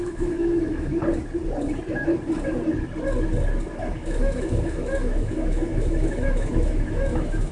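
3D printers running inside an enclosure: short motor tones that jump in pitch every fraction of a second, over a steady thin whine and a low hum from the enclosure's exhaust fan.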